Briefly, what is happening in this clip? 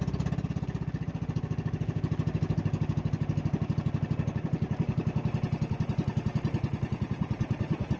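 Outrigger fishing boat's engine running steadily under way, a fast, even pulsing beat that holds level throughout.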